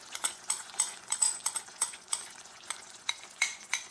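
Chicken karahi frying in hot separated oil in a pan, sizzling with sharp, irregular pops and crackles several times a second as cream is poured in from a glass bowl.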